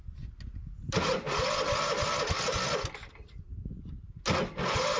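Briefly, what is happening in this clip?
Old Tecumseh engine on a garden tractor being cranked on its starter as it is brought back to life.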